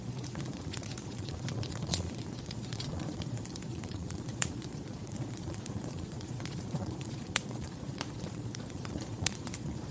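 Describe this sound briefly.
Wood fire crackling in a fireplace: a steady low rumble of flames with irregular sharp pops and snaps, a few of them much louder than the rest.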